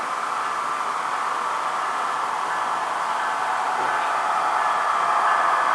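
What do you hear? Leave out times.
Model diesel train running past at close range: a steady running noise that grows louder as the locomotives approach and pass.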